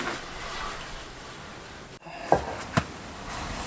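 Scrapes and knocks of a climber's shoes and gear against sandstone while working up a narrow canyon chimney, over a steady hiss. Just past halfway there are two sharp knocks about half a second apart.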